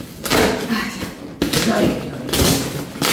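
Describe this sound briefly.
A cardboard box and its packing being handled and pulled apart, with rustling and a series of sharp knocks and thumps. Low talk comes in and out between them.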